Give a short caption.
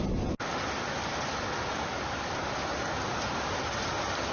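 Heavy thunderstorm rain pouring steadily.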